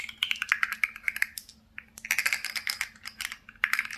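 A stack of nested hard plastic cups being tapped in quick clicking runs. There are two runs of about a second and a half each, with a short pause between them.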